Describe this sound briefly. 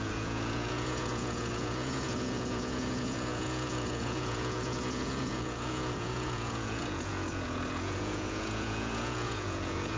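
Beta Xtrainer two-stroke dirt bike engine being ridden, its revs rising and falling continuously as the throttle is worked.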